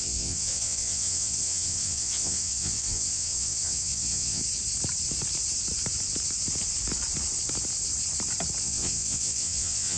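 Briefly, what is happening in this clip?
Steady high-pitched chorus of insects, with a few sharp single pops from the burning wood fire.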